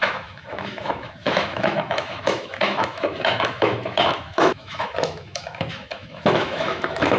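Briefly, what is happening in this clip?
A cardboard doll box being handled and snipped with scissors: irregular rustling and scraping of cardboard and packaging with many sharp clicks.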